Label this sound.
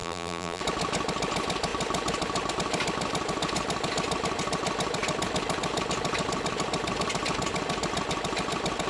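stationary engine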